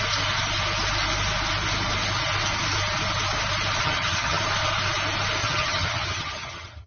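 Soy-and-vinegar adobo sauce with chicken heating in a nonstick frying pan on a gas burner, coming up to the boil: a steady hiss of small bubbles. It fades out and cuts off near the end.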